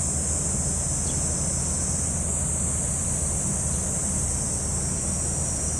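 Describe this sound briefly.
A steady high-pitched insect chorus, with short falling chirps now and then, over the low, even drone of a large cargo ship's diesel engine passing by.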